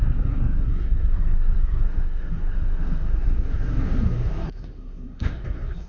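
Street traffic: a motor vehicle running close by with a loud, steady low rumble, cut off suddenly near the end by a quieter indoor room.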